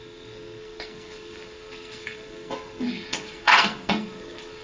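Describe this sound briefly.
Metal cookware clanking on a gas stove.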